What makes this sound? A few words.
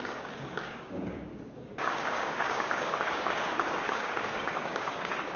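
applause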